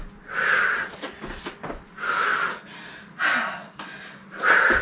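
A woman breathing hard and loud after plyometric jump squats, four heavy breaths about a second and a half apart as she catches her breath during a short rest.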